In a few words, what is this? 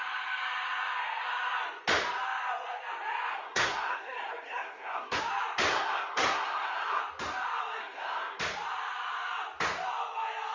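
screaming voice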